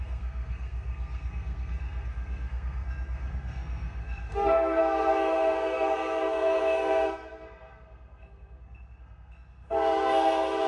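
Locomotive's Leslie K5LA five-chime air horn sounding two long blasts for a grade crossing: the first starts about halfway through and lasts about two and a half seconds, the second begins near the end and is still sounding at the close. Before the first blast, a low pulsing rumble of the approaching locomotive.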